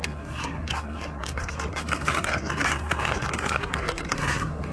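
Footsteps and the crunching, rustling of a handheld camera being carried while walking on a paved walkway, with many short irregular clicks, over a steady low hum.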